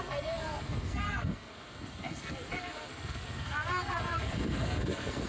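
Low rumble of a vehicle's engine and road noise heard from inside a moving vehicle in traffic, swelling a little past the halfway point, with voices talking at times.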